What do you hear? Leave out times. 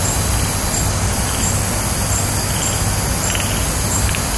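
Night chorus of crickets and other insects: steady high-pitched trilling with a regularly pulsing high call, over a low steady hum.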